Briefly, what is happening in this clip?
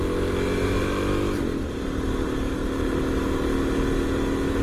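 Single-cylinder four-stroke engine of a 2019 Suzuki DR-Z400 motorcycle running under way.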